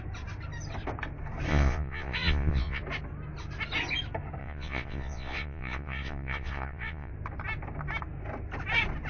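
A flock of zebra finches calling throughout in many short calls, several a second, loudest a little after one and a half and two and a half seconds in, over a low steady hum.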